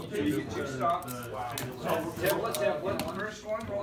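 Indistinct talk with a few sharp clicks and taps from a tape measure and miniatures being handled on the gaming table.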